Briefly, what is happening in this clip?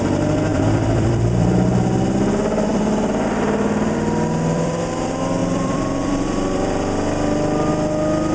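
ReGen-X generator prototype and its prime-mover motor spinning up.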